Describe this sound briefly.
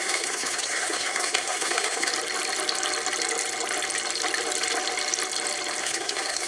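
Thin streams of water from a homemade Kelvin water dropper falling and splashing steadily into metal cans.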